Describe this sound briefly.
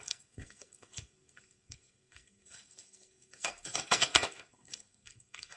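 A deck of oracle cards being shuffled.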